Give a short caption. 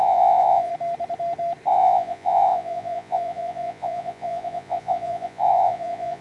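Morse code (CW) from a customized SW20 QRP transceiver on the 20-metre band: a single-pitch tone keyed on and off in dots and dashes over faint band hiss.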